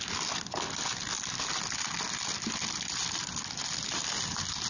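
Clear plastic packaging bag crinkling as it is handled, a steady run of fine crackles and small ticks.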